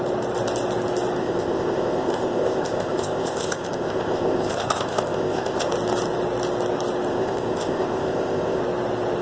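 Plastic poly mailer bag crinkling and crackling in short irregular bursts as its sealed end is gripped and tugged, the glued seal not giving. A steady hum runs underneath.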